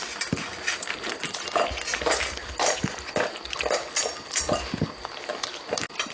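A kitten eating dry food from a ceramic bowl: crunching and chewing, with irregular small clicks of kibble against the bowl.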